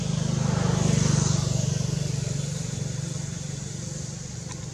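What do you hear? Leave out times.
A motor vehicle's engine passing by.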